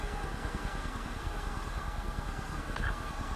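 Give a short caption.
A steady mechanical hum and rumble runs throughout.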